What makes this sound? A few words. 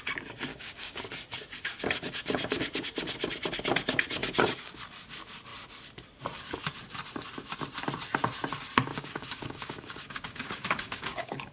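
scrubbing brush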